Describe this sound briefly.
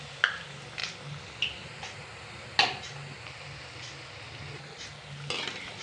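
Besan fritters deep-frying in hot oil in a metal kadai, with faint scattered crackling pops.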